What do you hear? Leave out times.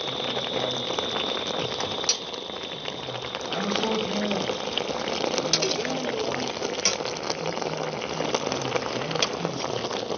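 Indistinct voices talking in the background of an outdoor cooking scene, with occasional clinks of a metal spoon against a steel pot.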